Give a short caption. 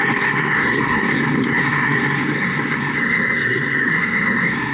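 Cordless angle grinder running at full speed and grinding a metal part clamped in locking pliers, throwing sparks: a steady high whine with a gritty grinding edge.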